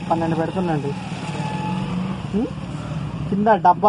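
Brief speech at the start and again near the end; in between, a steady low mechanical drone, like an engine running.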